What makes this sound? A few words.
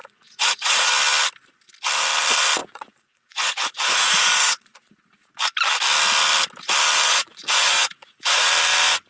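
overlocker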